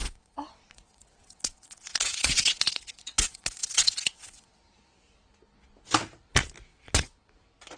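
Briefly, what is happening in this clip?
Small clicks and taps of tools and parts on an opened iPhone during repair.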